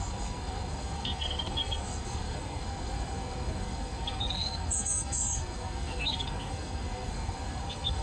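European robin singing: short, thin, high warbling phrases with pauses between them, over a steady low background hum.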